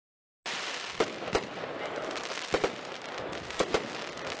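Brothers Hustle Bustle 24-shot 500-gram firework cake firing: about seven sharp bangs, several in quick pairs, over steady crackling from the bursting stars. The sound begins abruptly less than a second in.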